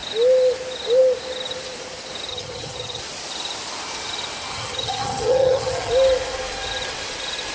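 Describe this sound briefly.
Night ambience.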